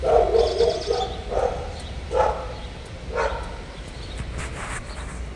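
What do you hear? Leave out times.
Animal calls outdoors.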